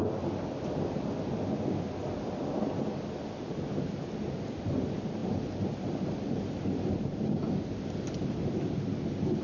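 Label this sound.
thunder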